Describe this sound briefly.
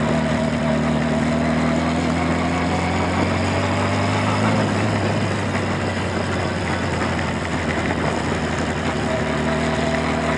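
Motorcycle engine running through tight, leaned-over gymkhana turns.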